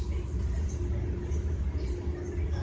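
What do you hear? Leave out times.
Passenger train running, heard from inside the carriage: a steady low rumble with a faint hum that comes and goes and a few light clicks and rattles.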